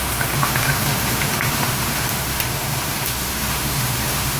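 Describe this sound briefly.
Thin-cut French fries deep-frying in hot oil in a wok.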